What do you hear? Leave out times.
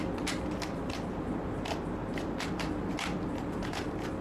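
Plastic 3x3 Rubik's cube being turned quickly by hand: a fast, irregular run of clicks and clacks as the layers snap round, a few turns sharper than the rest.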